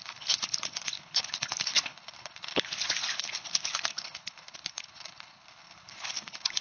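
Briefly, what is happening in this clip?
Young common blackbird bathing in a shallow birdbath, beating its wings in the water. Several bouts of rapid splashing and fluttering, with short pauses between them.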